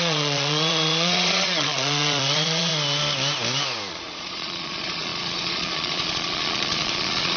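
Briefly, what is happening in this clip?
Chainsaw cutting into the base of a large tree trunk for the felling notch. The engine revs up, sags under load as the chain bites and recovers, easing off briefly between passes.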